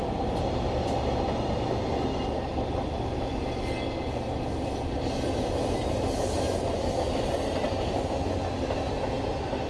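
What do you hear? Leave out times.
Freight train passing at close range behind a multi-unit consist of GE and EMD diesel-electric locomotives.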